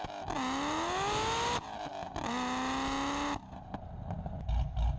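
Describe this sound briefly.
The supercharged V8 of a modified, E85-fuelled 2009 Corvette ZR1, pulling hard through the gears of its six-speed manual.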